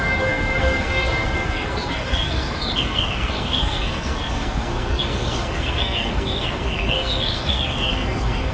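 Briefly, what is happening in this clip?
Outdoor ambience.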